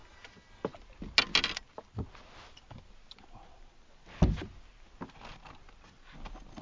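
Baitcasting reel being wound on a fast crankbait retrieve, with scattered clicks and knocks on the boat deck. A sharp cluster of clicks comes about a second in, and a dull thump about four seconds in.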